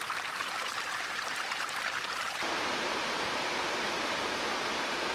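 Rushing water of a mountain torrent running over rocks. A little before halfway through it changes to a steadier, fuller rush.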